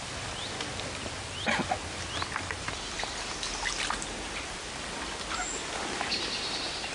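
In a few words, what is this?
bird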